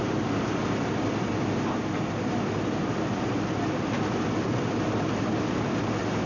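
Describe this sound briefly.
Steady, loud running of fire apparatus diesel engines and pumps supplying the hose lines, a constant even din with no rise or fall.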